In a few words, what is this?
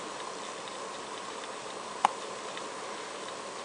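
room noise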